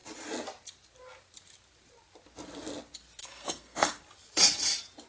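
Razor blade slicing through paper-faced foam board along a metal ruler: a series of short scratchy cutting strokes, the loudest near the end.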